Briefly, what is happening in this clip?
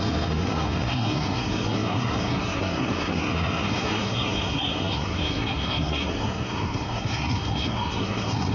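Airbus A330-200 jet airliner passing low overhead on final approach.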